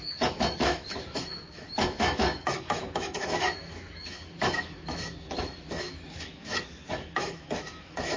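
A spatula scraping and stirring dry spice powders around a pan in irregular strokes, as the masala is roasted until its raw smell goes.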